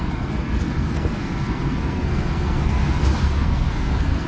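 Steady low outdoor rumble, with a faint brief rustle about three seconds in.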